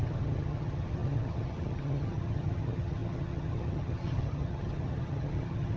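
Steady cabin drone of a Boeing 747 taxiing, heard from inside the passenger cabin: engine and rolling noise with a strong, even low hum.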